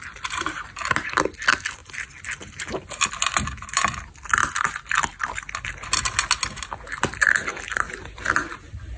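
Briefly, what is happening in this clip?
Basenji dog crunching dry kibble from a stainless steel bowl.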